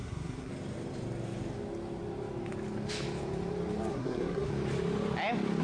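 A motor-vehicle engine runs with a steady hum that slowly grows louder, over street background noise. A brief high clatter comes about two and a half seconds in.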